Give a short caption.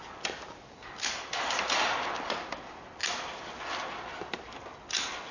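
Hand pruning shears snipping through grapevine canes, about fifteen sharp snips spaced irregularly, with rustling of the cut wood between cuts. This is the yearly pruning of the fruiting canes back to two buds.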